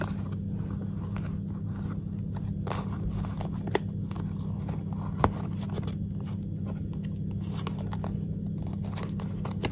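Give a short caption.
Paperboard takeaway box being unfolded and flattened by hand: crinkling, scraping and sharp crackles as the folds and flaps are pried open, with a few louder snaps, over a steady low hum.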